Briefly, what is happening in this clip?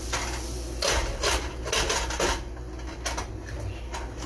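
Cookware clatter: a silicone spatula stirring and scraping in a frying pan, with a glass pot lid knocking against the pan. A scatter of knocks.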